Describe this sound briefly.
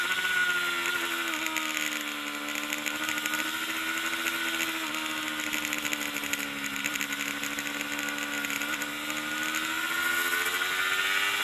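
Kawasaki ZXR400 inline-four engine running hard at high revs under racing. Its note rises and falls with the throttle and gear changes.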